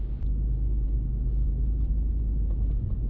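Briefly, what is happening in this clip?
Low engine and drivetrain rumble of an off-road vehicle driving slowly, heard from inside its cab, with a few light knocks from the rough track.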